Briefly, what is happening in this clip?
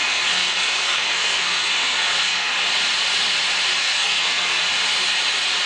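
Steam locomotive No. 90 standing in steam and venting it in a steady, loud hiss.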